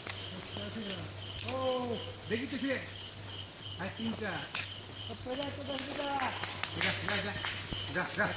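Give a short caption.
Steady high-pitched insect chorus.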